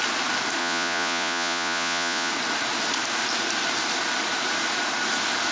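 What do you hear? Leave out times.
Steady rushing hiss of a steaming hot-water vat used to boil Ise hanpei fish cakes.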